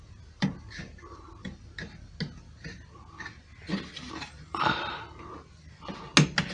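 Plastic parts of a VW Golf door mirror housing being handled and clipped back together by hand: scattered light clicks and knocks, with a quick run of sharp clicks near the end.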